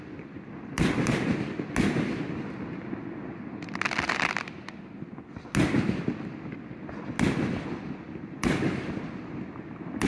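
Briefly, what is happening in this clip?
Aerial firework shells bursting one after another, each bang echoing as it fades, with bursts of crackling after a few of them.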